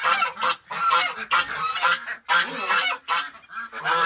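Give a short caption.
A flock of domestic ducks quacking almost without pause, many loud, overlapping calls.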